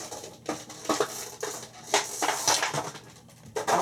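Stiff plastic toy packaging crackling and clicking in irregular bursts as a small figure is worked out of it by hand.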